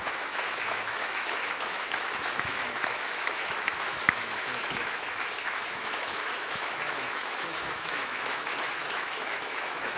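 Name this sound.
applause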